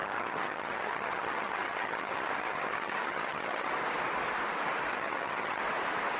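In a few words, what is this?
applause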